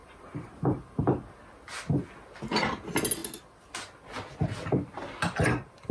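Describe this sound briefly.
A knife clicking and scraping against the rim of a ceramic pie dish as the overhanging pie dough is trimmed, with the dish knocking on a wooden counter. Irregular short taps and scrapes throughout.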